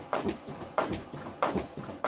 Bellows operated with the feet.
Umeå Municipality, Sweden